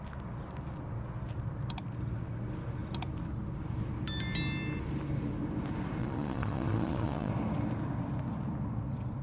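Engine rumble of a motor vehicle passing at a distance, swelling to a peak about three-quarters of the way through and then fading. Two sharp clicks come before it, and about halfway through there is a brief high ringing sound, the loudest moment.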